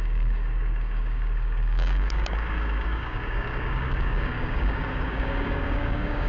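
Tata 2518 tipper truck's diesel engine running under load in second gear, heard from inside the cab as a heavy steady rumble. Its pitch slowly climbs in the second half as the truck gathers speed. Two sharp clicks come about two seconds in.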